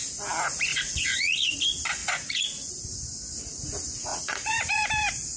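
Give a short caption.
Male Javan myna singing in a varied, broken run of chirps, whistled glides, squeaks and rapid clicking rattles, over a steady high drone of insects.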